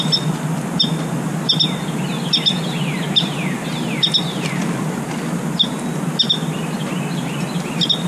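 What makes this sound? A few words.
cat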